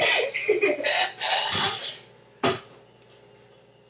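A person's voice making coughing, laughing noises, broken by two sharp knocks, one a little under two seconds in and one about a second later.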